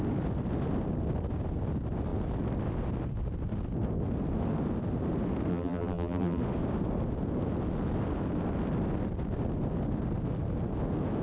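Freefall wind rushing over the camera microphone: a loud, steady roar of air.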